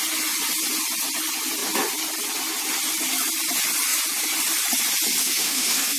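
Raw minced chicken sizzling in hot oil in a kadai over onion-tomato masala: a steady hiss, with a few light strokes of a wooden spatula stirring it.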